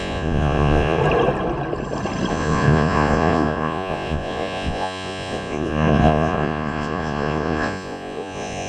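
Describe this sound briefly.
Scuba diver breathing through a regulator underwater.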